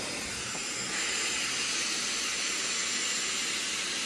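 Dyson hair dryer running on a steady blow, a rushing of air with a faint high whine, getting a little louder about a second in.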